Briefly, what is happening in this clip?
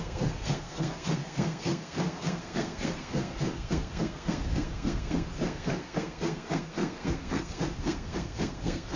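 A steam locomotive passing at speed.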